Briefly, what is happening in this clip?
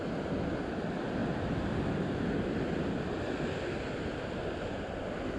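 Ocean surf breaking and washing over a rock ledge, a steady churning rush of white water, with wind buffeting the microphone.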